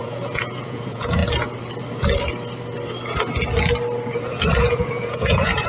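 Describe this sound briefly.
Electric hand mixer running with a steady motor hum as its beaters work flour into thick cookie dough.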